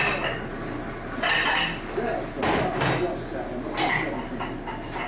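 About five sharp clinks and knocks of hard objects striking each other, spread unevenly over the few seconds, each with a short ring.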